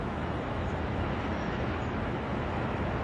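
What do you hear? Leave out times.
City street traffic: steady road noise.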